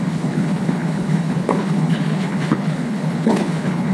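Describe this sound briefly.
Tennis balls struck by rackets in a baseline rally.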